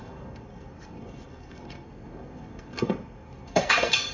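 Small steering-wheel parts being handled with faint clicks, then a knock about two and a half seconds in and a brief clatter near the end as a small part is dropped.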